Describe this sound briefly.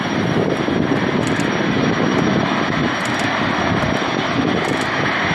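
Twin GE90-115B turbofans of a Boeing 777-300ER at climb thrust just after take-off: a steady jet rumble with a crackling low end.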